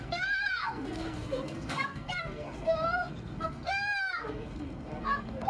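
Three short high-pitched cries, each rising and then falling in pitch, with water sloshing underneath.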